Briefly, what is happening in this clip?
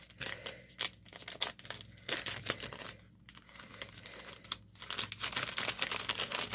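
Packaging being torn and crinkled open by hand to free an item.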